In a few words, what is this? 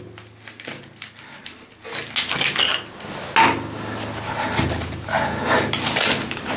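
knocking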